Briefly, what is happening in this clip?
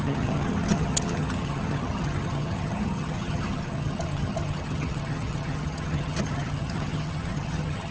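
Cycling ambience on a Brompton folding bicycle: a steady low rumble.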